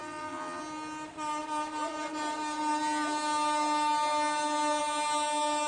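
Indian Railways train horn sounding in one long, unbroken blast that gets louder about one and a half seconds in.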